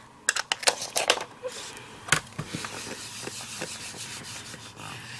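A few sharp plastic clicks and taps, then a steady scratchy rubbing as a round ink pad is rubbed over a clear stamp held in a stamp positioner to re-ink it.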